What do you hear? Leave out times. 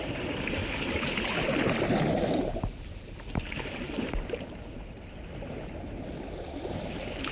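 Small waves lapping and washing up onto a sandy shore.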